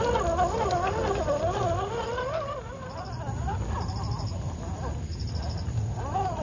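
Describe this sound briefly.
Electric motor and gear drivetrain of an RGT EX86100 RC crawler whining, its pitch wavering up and down as the throttle and the load change while it climbs over rocks.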